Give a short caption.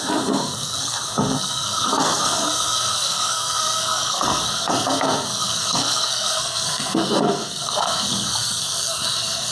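Cooked black beans and broth being ladled from a pressure cooker into a pot of wilting greens.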